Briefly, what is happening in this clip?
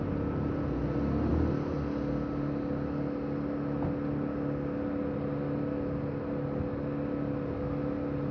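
A car accelerating hard away.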